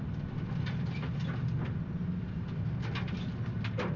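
Steady low drone of a crab boat's engine heard inside the wheelhouse, with scattered rattles and knocks through it.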